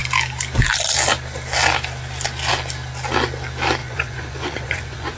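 A potato chip bitten into with one loud crunch about a second in, then chewed with a run of smaller, scattered crunches.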